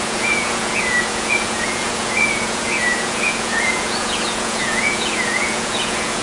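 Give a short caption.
A steady low hum under small birds calling.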